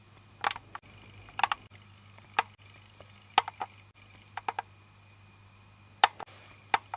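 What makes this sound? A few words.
clicking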